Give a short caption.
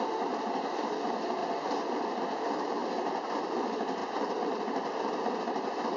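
Amtrak Superliner double-deck passenger cars passing close by, a steady loud rumble and rattle of wheels on the rails.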